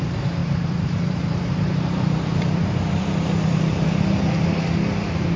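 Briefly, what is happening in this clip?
A steady low engine hum that holds an even level throughout, with a few faint clicks.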